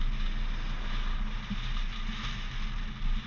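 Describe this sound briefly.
Vehicle accelerating along a highway, heard from a camera mounted outside on its hood: a low engine hum and wind buffeting.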